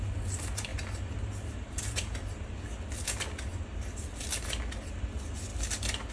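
A quiet run of short, crisp clicks and snips at irregular intervals, like small objects being handled or cut, over a steady low hum.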